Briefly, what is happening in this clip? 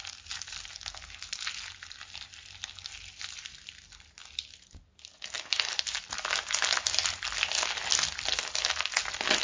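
Crunchy slime full of foam beads being kneaded and squeezed by hand, giving a dense run of crackling and popping.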